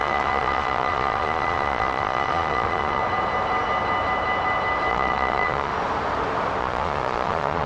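Level-crossing warning bells ringing continuously over the rumble of a passing train; the bells cut off about six seconds in while the train noise carries on and slowly eases.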